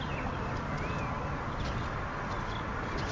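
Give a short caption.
Hot cast-iron Dutch oven sizzling as sliced onion rings are tipped into the drippings left from searing steak, a steady hiss with a few small clinks.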